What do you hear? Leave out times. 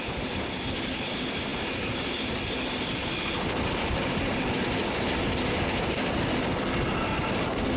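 DR class 41 steam locomotive 41 1144 working hard up a steep gradient, its exhaust beats coming in fast succession over the rumble of wheels on rail, heard from a carriage window just behind the engine.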